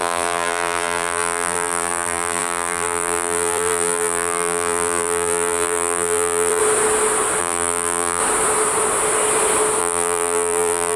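Boeing 787-10's Rolls-Royce Trent 1000 turbofan engines at low thrust while the airliner taxis, a steady rushing noise with a steady whine.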